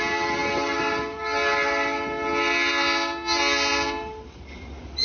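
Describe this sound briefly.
GE U20C diesel locomotive sounding its air horn for a road level crossing: a long blast, two shorter ones.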